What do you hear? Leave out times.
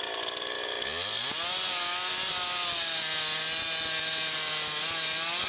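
Two-stroke chainsaw cutting sengon (albizia) logs, its engine revving up and falling back again and again in quick swells.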